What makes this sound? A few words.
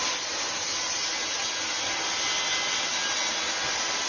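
circular saw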